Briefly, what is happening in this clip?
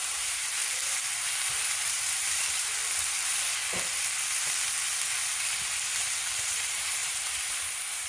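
Burger patties frying in a Trangia camp-stove frying pan: a steady sizzle, with an occasional faint click.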